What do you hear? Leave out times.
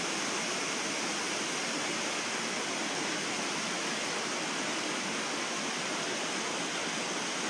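Shirahige Falls, a waterfall of many thin streams pouring from a cliff face into a river, giving a steady, even rush of falling water.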